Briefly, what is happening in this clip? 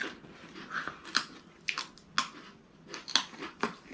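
People chewing and biting into food from a KFC meal: irregular wet clicks and crunches.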